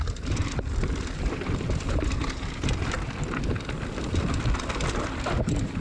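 Mountain bike running fast down a rough dirt and gravel trail: tyres crunching over loose stones and ruts, the bike rattling with a constant patter of small clicks and knocks, over a heavy low rumble of wind on the chest-mounted camera's microphone.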